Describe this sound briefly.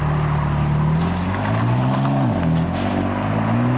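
A series of vehicles accelerating away one after another, joined by abrupt cuts.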